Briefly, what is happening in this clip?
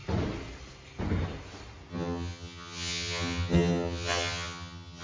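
A long-handled floor scraper striking and scraping a bare floor.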